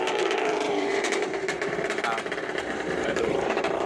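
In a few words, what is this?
motorcycle engine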